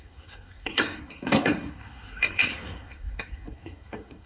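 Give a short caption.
Light metallic clicks and clinks of a brake pad's spring clip and steel backing plate being worked into a rear disc brake caliper: a few scattered taps.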